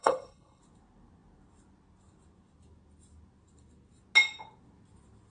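Two knife chops through a carrot onto a wooden cutting board, then faint scraping as a carrot chunk is pared round by hand with the knife. A little past halfway, one sharp ringing clink.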